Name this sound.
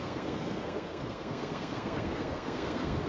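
ocean waves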